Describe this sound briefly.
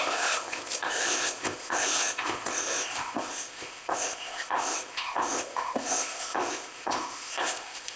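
Wooden spoon scraping and tapping chopped onion off a plastic cutting board into a pot.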